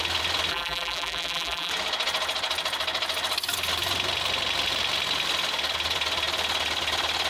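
Toy tractor running with a steady, rapid engine-like chugging as it drives along, briefly interrupted about three seconds in.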